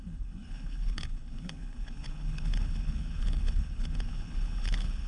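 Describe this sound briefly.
Mini Cooper S driven hard through an autocross course, heard from a microphone mounted outside the car low by the rear wheel: a heavy wind rumble on the microphone mixed with engine and tyre noise, swelling and easing as the car accelerates and slows.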